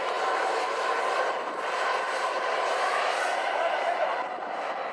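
Engines of a radio-controlled MiG-29 model jet running at take-off power, a steady rushing whine as it rolls down the runway, growing a little fainter near the end as it pulls away.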